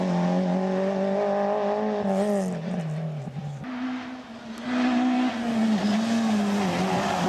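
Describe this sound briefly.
Rally hatchbacks, a Peugeot 205 among them, driven hard through tight tarmac bends one after another. The engines are held at high revs and rise and fall between corners, with tyre squeal. The sound breaks off abruptly a few times as one car gives way to the next.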